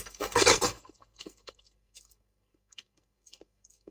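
Close-miked eating: a loud noisy bite into a mouthful of avocado in the first second, then faint scattered chewing clicks.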